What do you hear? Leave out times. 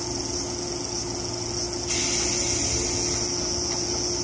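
Steady chirring of crickets.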